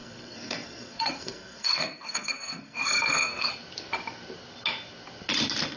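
Thick-walled stainless steel pipe clinking and clanking against the steel jaws of a four-jaw lathe chuck as it is set in by hand. It makes a series of sharp metallic knocks, with a brief ring about three seconds in.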